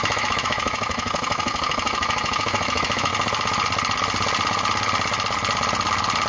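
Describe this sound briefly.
Enjomor flame-licker (vacuum) engine, a steel piston in a brass cylinder, running fast and steady on a naked spirit-burner flame. It makes an even, rapid mechanical rhythm that holds unchanged, the sign of an engine running smoothly at speed.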